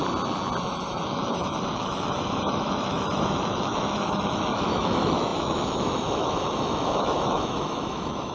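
Onboard in-flight sound of a Bixler 2 electric RC foam plane: steady wind rush over the nose-mounted Runcam 5 action camera, with the electric motor and propeller humming faintly underneath. The rush eases a little near the end.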